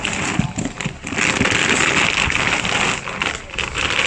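Clear plastic bag crinkling and rustling as it is handled, with one sharp tap just over half a second in.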